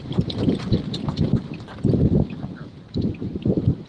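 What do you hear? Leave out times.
Wind buffeting the microphone in irregular gusts.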